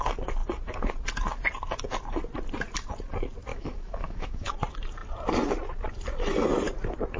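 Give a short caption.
Close-miked eating of spicy noodles in a soupy red sauce: wet slurping and chewing with many small mouth clicks, and several louder slurps scattered through.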